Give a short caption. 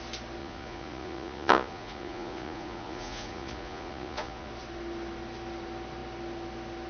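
Steady electrical hum of a running kitchen appliance, holding two pitches.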